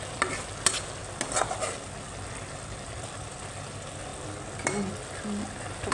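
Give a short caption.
Food sizzling in a wok while a metal spatula stirs and scrapes through it, with occasional sharp scrapes and knocks against the pan.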